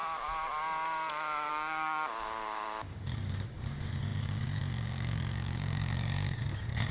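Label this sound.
ATV engine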